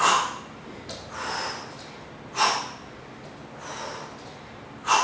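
A woman's sharp, forceful exhalations as she throws teep (push) kicks, three of them about two and a half seconds apart, with softer breaths in between.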